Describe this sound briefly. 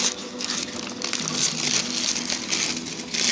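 Paper burger wrapper crinkling and rustling in intermittent handfuls as it is handled in a cardboard takeaway box.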